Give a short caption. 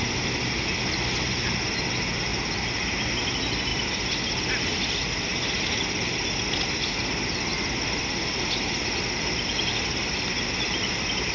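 Steady high-pitched insect chorus with many short chirps scattered through it, over a low background noise.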